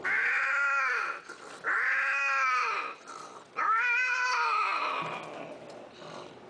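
Himalayan cat giving three long, loud yowls, each rising and then falling in pitch, with short pauses between them.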